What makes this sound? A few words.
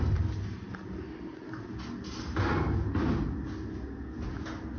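thud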